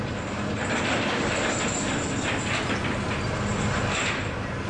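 Steel chain-mat net of a beam trawl rattling and clanking as the gear is moved, over a steady low machinery hum.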